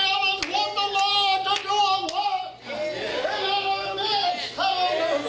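Hands clapping in a steady beat about twice a second through the first half, under a loud voice calling out in long, drawn-out phrases.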